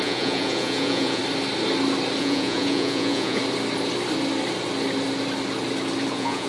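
Steady trickling splash of water from the outflow of AquaClear hang-on-back aquarium filters, with a low hum that comes and goes.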